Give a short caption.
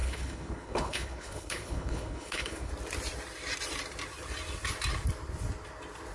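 A telescopic fishing rod being handled: irregular light clicks and knocks as its sections and butt cap are turned and touched.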